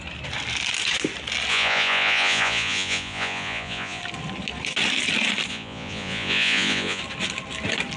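Hands digging and scraping through loose soil in a plastic container, a crunching rustle that comes in several bursts, loudest about half a second in and about five seconds in.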